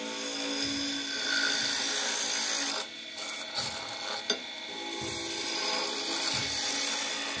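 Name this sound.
wood lathe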